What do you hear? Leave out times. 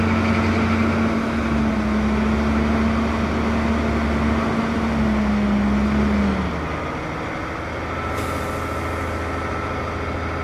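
Heavy dump truck diesel engine running steadily.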